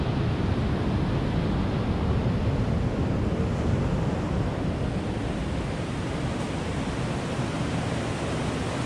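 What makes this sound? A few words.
waterfall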